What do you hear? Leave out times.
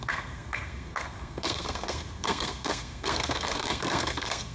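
Tap shoes striking portable tap boards laid on a sidewalk: a group of tap dancers doing the Shim Sham routine.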